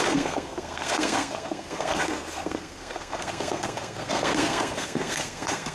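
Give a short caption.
Cardboard box and plastic wrapping rustling and crinkling irregularly as packed parts are handled and pulled out, with a few sharp knocks.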